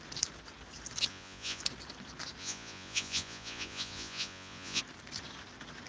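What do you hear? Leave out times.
Cats licking lickable paste treat from squeeze tubes.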